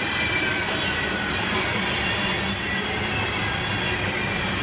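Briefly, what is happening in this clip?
Empty ethanol tank cars of a freight train rolling past close by: a steady rumble and rattle of steel wheels on the rails.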